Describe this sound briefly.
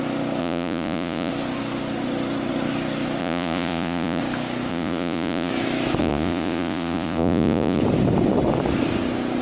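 Motorboat engine of the tow boat droning steadily far below, heard from high above along with wind on the microphone.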